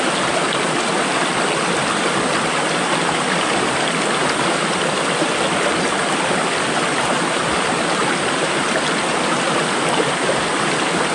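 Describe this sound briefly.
Shallow, rocky stream flowing between boulders: a steady, quiet rush of water.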